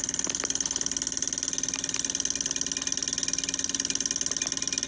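Home-built reed-switch pulse motor (a magnetically suspended toothpick rotor) running fast on 9 volts: the reed switch chatters in rapid, even clicks as it pulses the coil, with a steady hum under it and a few sharper ticks.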